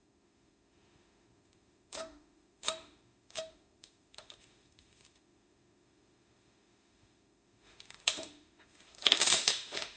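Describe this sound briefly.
Pastel-blue slime being pressed and squeezed by hand, making sharp sticky pops and clicks.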